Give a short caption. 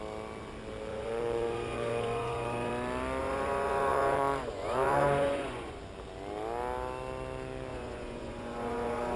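Electric RC flying wing's motor and propeller whining, the pitch rising and falling again and again as the throttle changes and the wing makes close passes.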